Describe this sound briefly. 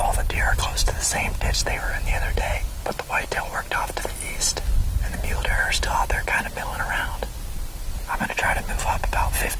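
Men whispering to each other in short, hushed exchanges, with a steady low rumble underneath.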